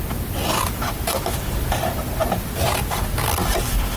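Small paper snips scissors cutting into cardstock, quiet, with a few short snips: a sharp one about a second in and another near the end.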